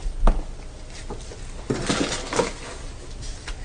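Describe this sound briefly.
Hands handling a trading-card hobby box, with scattered taps and knocks as it is opened and a pack is taken out.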